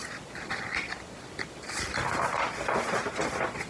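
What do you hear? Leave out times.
Pages of a paperback picture book being handled and turned.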